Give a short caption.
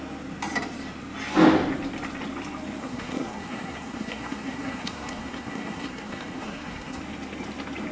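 A kachori deep-frying in oil in an iron kadhai, with a steady low sizzle.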